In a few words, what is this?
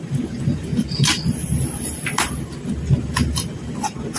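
chewing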